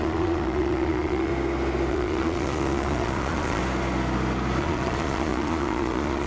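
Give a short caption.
Bobcat S160 Turbo skid steer's turbocharged diesel engine running steadily while the machine is operated, with a humming tone that comes and goes several times over the engine noise.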